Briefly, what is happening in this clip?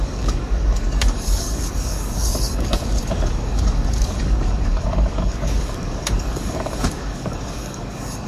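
Heard from inside the cabin, a 2005 Toyota Prado Landcruiser is driving slowly over a rough dirt forest track. The engine and tyres give a low rumble, and loose things in the cabin knock and rattle over the bumps.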